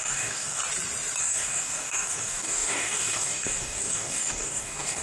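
A steel ladle stirring and scraping spice paste around a steel kadhai as it fries in hot oil, with a steady sizzle and about half a dozen sharp metal-on-metal clinks.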